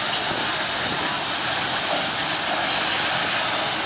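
Canadian Pacific freight train's cars rolling past on the track, a steady noise of wheels on rail, with wind buffeting the microphone.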